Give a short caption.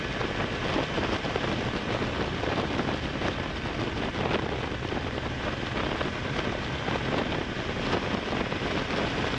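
Honda Hornet 900's inline-four engine running steadily under way, with wind rushing over the microphone.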